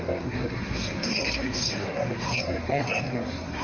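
Lorikeet giving short, squeaky high-pitched chirps: a quick run of them about a second in, then scattered single chirps.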